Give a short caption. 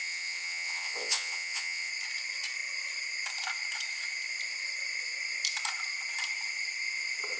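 Steady high-pitched insect chorus, with a few scattered light knocks and taps.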